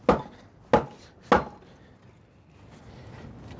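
Firewood being split on a wooden chopping block: three sharp chops, a little over half a second apart.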